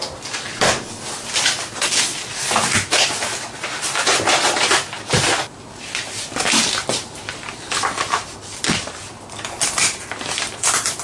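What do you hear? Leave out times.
Kitchen handling sounds.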